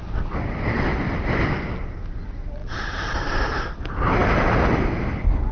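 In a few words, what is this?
breathing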